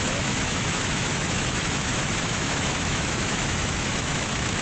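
Steady, loud rushing background noise with no distinct events in it.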